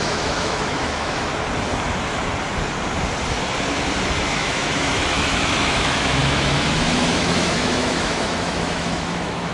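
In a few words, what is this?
jet engine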